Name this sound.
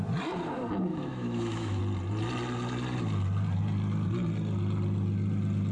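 car engine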